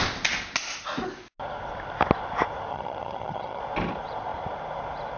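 A door banging and clattering, then a steady hum of a compact car's engine running, with a few light clicks and a knock.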